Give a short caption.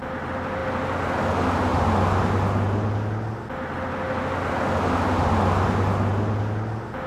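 A pickup truck drives past, its engine and tyre noise swelling and fading over a steady low hum.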